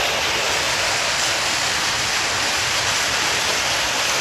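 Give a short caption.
Small waterfall, a thin stream of water falling and splashing, giving a steady, even rushing hiss.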